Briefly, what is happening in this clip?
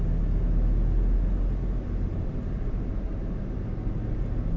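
Scania DC9 230 hp five-cylinder diesel engine of a Scania K230IB coach running on the move, a steady deep rumble that swells and eases a few times.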